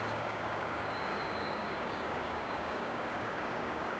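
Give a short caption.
Steady rushing outdoor background noise.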